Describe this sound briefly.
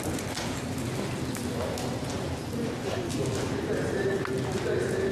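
Horse cantering on the left lead over sand arena footing, its hoofbeats under a background of talking voices.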